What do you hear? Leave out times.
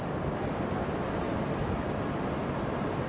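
Steady running noise of E5-series Shinkansen trains at a station platform.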